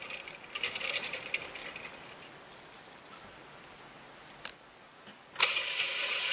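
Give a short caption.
Lego Technic pin coupling turning slowly.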